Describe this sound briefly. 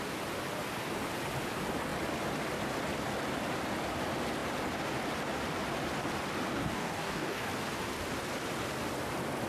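A waterfall pouring and splashing over rocks close by.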